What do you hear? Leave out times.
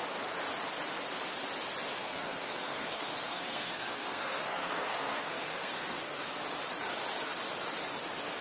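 Rainforest insects droning on one steady high pitch over a constant background rush.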